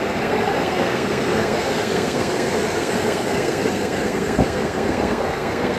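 Sea surf breaking and washing up a sandy beach: a steady rushing noise.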